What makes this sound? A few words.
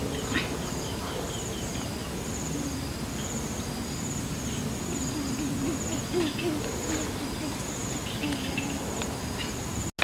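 insect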